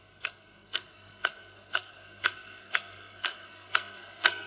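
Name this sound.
clock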